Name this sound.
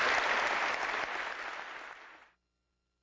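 applause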